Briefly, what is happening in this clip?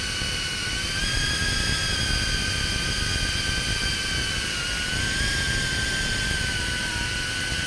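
FPV quadcopter's motors and propellers whining.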